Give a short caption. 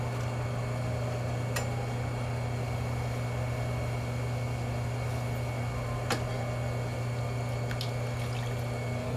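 Electric potter's wheel running, its motor giving a steady low hum.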